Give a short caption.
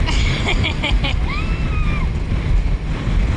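Wind buffeting the microphone and water rushing and splashing around an inflatable banana boat towed at speed.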